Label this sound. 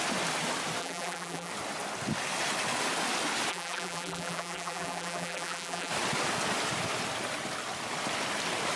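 waves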